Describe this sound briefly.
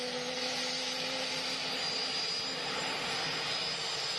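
Aircraft turbine engine whining over a steady rush.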